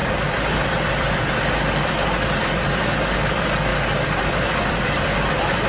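A vehicle engine idling steadily, heard from inside the car's cabin as an even low hum under a constant hiss.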